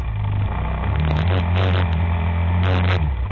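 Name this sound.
engine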